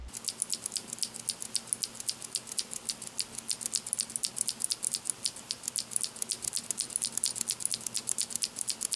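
Cherry MX tactile click switch pressed over and over by finger, giving a rapid run of sharp, high clicks, several a second.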